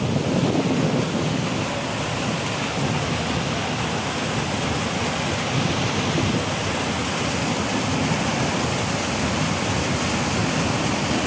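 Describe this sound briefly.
Basaseachi Falls in heavy rainy-season flow: a steady, unbroken rush of water pouring over the rock lip, heard from right beside the top of the fall.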